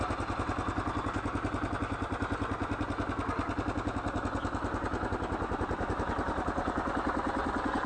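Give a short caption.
Kawasaki KLR 650's single-cylinder four-stroke engine idling steadily, with a rapid, even pulse.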